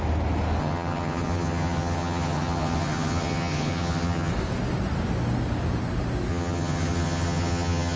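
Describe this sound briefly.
Steady multi-lane expressway traffic: cars, vans and lorries passing at speed with engine rumble and tyre noise.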